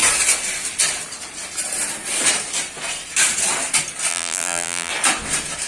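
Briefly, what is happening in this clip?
Hand hammering on a reinforced concrete slab.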